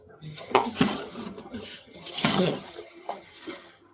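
Kangaroo-hide lace being drawn through the blade of a vise-mounted lace cutter, a rough scraping rub as the strip is trimmed to width. There are brief voice sounds about a second in and just past the middle.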